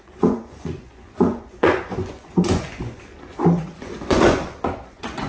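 Plastic doll packaging and its cardboard insert crinkling and tearing as they are pulled apart, in short sharp bursts about once a second.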